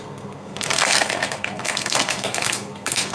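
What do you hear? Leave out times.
Foil coffee packet crinkling and crackling as hands turn and squeeze it.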